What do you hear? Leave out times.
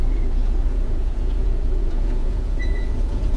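A river ferry's engine running steadily with a low hum while the ferry lies at the landing.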